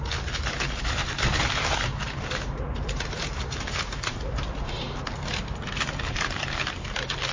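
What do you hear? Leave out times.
Paper packets rustling and crinkling as they are opened and loose makhorka tobacco is shaken out onto a sheet of newspaper, with many small crackles and taps. A steady low hum runs underneath.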